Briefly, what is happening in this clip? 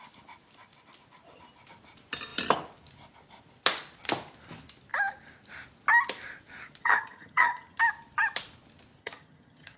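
Dog-like noises.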